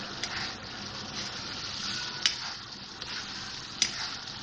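Beef liver masala sizzling in oil in a black wok as a metal spoon stirs it, frying it down until the oil separates. The spoon clinks sharply against the pan three times: near the start, halfway and near the end.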